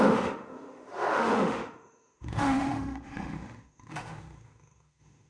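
A recorded animal roaring: about five rough roars, the first the longest and loudest, the later ones shorter and fainter.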